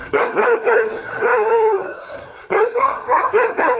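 Rajapalayam dog barking loudly in a rapid volley of short barks, with a brief pause a little past the middle.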